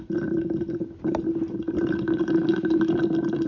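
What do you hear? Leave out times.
Water bubbling and gurgling in a glass container, with a steady hum underneath. A fainter spell comes first.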